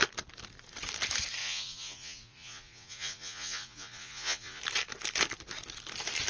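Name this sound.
foil wrapper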